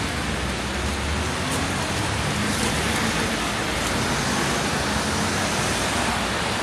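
Steady city road traffic: vehicles running past with a low rumble under an even hiss.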